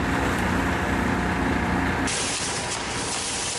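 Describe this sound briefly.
Concrete pump truck running as concrete discharges from the pump hose: a steady mechanical drone with hiss.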